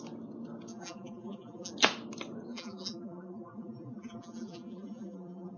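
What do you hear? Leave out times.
Small clicks and taps of hands handling a phone.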